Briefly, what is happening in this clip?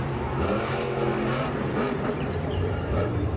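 Monster truck engine revving up and down as the truck drives on a dirt arena track, its pitch rising and falling repeatedly.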